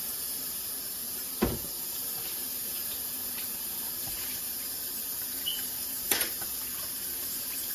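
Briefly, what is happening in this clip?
Kitchen tap running steadily into a sink, with a few sharp knocks and clinks against it.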